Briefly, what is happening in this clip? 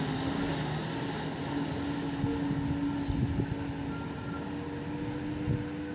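Heavy diesel machinery at work, an excavator and tipper truck loading: engines running with a pitch that shifts now and then.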